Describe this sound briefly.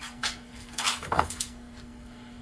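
Light metallic clinks and knocks of tools and parts being handled on a metal lathe, a few at a time, with a louder cluster of knocks late on, over a faint steady hum.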